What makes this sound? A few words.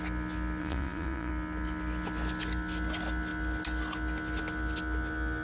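machine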